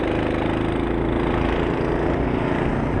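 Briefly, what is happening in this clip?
Poulan Pro 24-inch two-stage snow blower's 208cc Briggs & Stratton engine running steadily under load as the machine clears snow.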